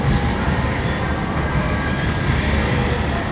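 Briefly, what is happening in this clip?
V/Line VLocity diesel multiple unit rolling round a curve, its wheels squealing in thin high tones that come and go over the low rumble of its diesel engines.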